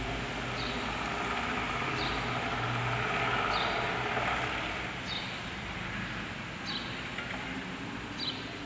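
A colour pencil scratching on paper as a picture is shaded in, loudest in the middle. A short, high, falling chirp repeats about every second and a half.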